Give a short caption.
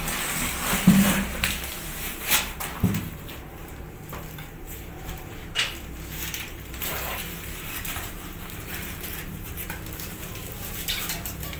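Cats' paws scratching and rustling on cardboard inside a box: irregular light scrapes and clicks.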